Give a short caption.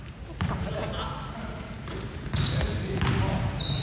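Basketball game on a hardwood gym court: the ball bouncing, sneakers squeaking sharply on the floor, and players' voices echoing in the large hall.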